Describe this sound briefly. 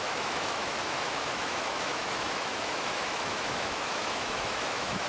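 Whitewater river rapids rushing over rocks below a waterfall: a loud, steady, unbroken rush of water.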